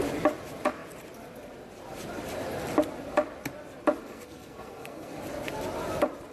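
Large knife chopping rohu fish on a thick wooden cutting board: about seven sharp knocks in uneven groups, two near the start, three around the middle and one near the end.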